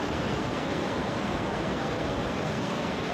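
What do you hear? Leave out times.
Steady rushing of whitewater rapids.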